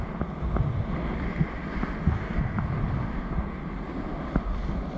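Fast-flowing river rapids rushing steadily, with wind buffeting the microphone and a few soft knocks.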